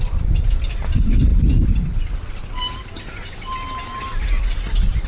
梅花湖, Dongshan Township - Birds and Duck
Tourist, Tourist Scenic Area, At the lake, Birdsong, Duck calls, White egrets
Sony PCM D50+ Soundman OKM II
27 July 2014, 11:55